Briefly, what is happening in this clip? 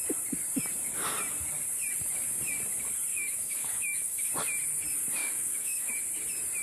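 Natural bush ambience: a steady high-pitched hiss.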